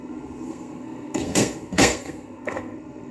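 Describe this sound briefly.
KingArt mini marker caps being pulled off and snapped back on as markers are swapped.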